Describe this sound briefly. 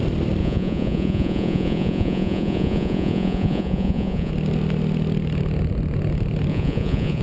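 1999 Yamaha WR400F's single-cylinder four-stroke engine pulling hard under load up a steep sand dune.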